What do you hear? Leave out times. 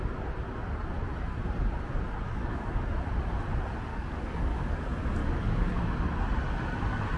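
Steady road traffic.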